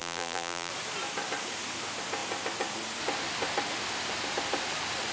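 Waterfall on the Reedy River: water pouring over rock in a steady, loud rush, with short faint pitched blips sounding over it now and then.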